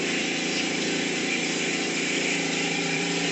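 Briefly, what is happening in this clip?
A steady mechanical hum, like an engine running at idle.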